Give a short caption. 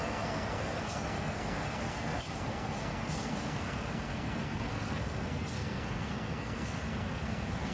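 Diesel freight train passing close by.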